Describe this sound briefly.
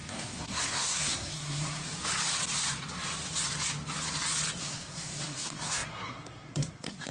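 Hands crumbling and rubbing dry sand-cement chunks: repeated gritty swishes.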